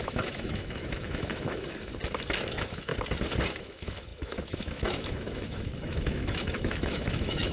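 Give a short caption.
Helmet-camera audio of a downhill mountain bike ridden fast on a dirt trail: wind rushing over the microphone, with a dense rattle of knocks and thuds as the bike hits bumps.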